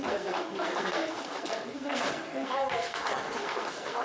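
Indistinct voices talking in a room, with no clear words.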